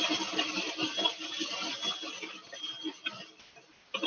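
Electric mixer running on high speed, heard faintly and fading away over the few seconds.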